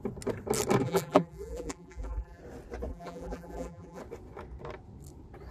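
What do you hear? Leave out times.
Ratcheting screwdriver with a Torx T20 bit clicking in quick runs as screws are turned out of the plastic wheel-arch trim, with pauses between the runs.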